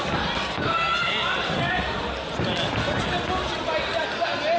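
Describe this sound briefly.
Thuds of boxing gloves landing and feet moving on the ring canvas.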